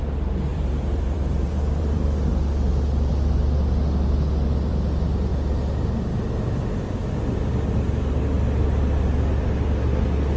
Saint-Pierre-d'Autils, France - Boat
A boat is passing by on the Seine river, going to Rouen. It's the Orca boat, a double boat transporting sand.
22 September